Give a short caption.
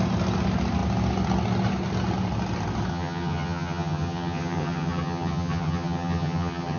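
Monster truck engines running at a low, steady idle and light throttle.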